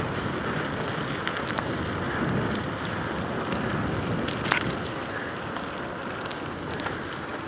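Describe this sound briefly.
Mountain bike rolling over wet asphalt: a steady rushing hiss of tyres and moving air, with scattered sharp clicks and rattles.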